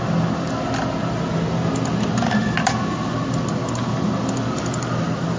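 Computer keyboard keys clicking in short, scattered clusters during CAD drafting, the sharpest clicks about two and a half seconds in, over a steady low hum.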